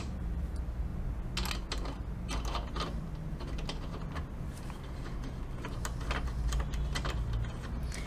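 Light, irregular metallic clicks and taps as an aluminium frame slider and its Allen bolt are fitted and turned by hand onto the threaded end of the engine's slider shaft, over a faint steady low hum.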